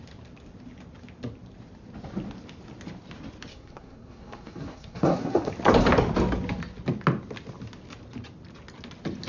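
Light taps, patter and scrapes from a white-faced capuchin monkey moving about on a wooden dresser and at a plastic tub of oatmeal. A louder rustling, scraping scuffle comes about four and a half seconds in and lasts about two seconds.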